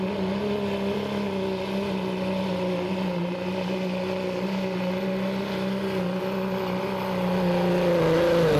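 Pro Stock Dodge Ram pulling truck's turbocharged Cummins diesel running flat out under heavy load as it drags a pulling sled, a steady high-rpm drone. From about seven and a half seconds in it grows louder and its pitch sags and wavers as the sled bears down.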